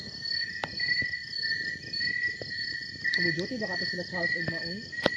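Night insects trilling steadily: one high, continuous note with a faster, buzzing pulsed trill above it. Faint voices come in the middle, and a few sharp clicks sound now and then.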